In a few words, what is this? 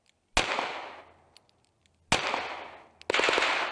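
pistol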